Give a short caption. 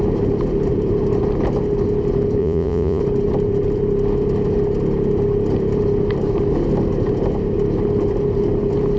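Polaris XP 1000 UTV's twin-cylinder engine running steadily while driven, its pitch stepping up and down slightly several times.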